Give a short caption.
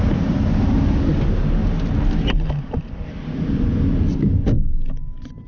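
Rustling and handling noise as someone climbs into a car.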